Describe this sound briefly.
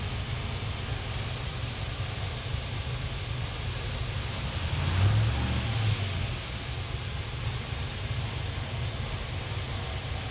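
LSX 448 V8 with a Whipple 4.0 L supercharger idling on an engine dyno while it warms up, with a choppy rumble from its big camshaft.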